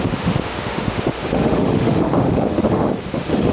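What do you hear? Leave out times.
Wind buffeting the camera microphone: a continuous rushing noise that rises and falls in irregular gusts.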